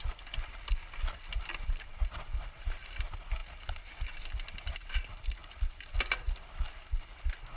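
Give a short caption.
Mountain bike ridden over rough trail, picked up by a camera on the rider or bike.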